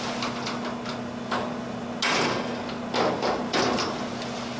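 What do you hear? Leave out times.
About nine sharp metallic clicks and knocks at irregular intervals.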